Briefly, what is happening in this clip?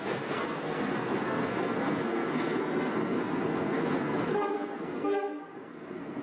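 An R32 subway train pulls out of the station.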